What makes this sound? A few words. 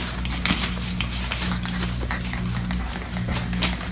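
puppy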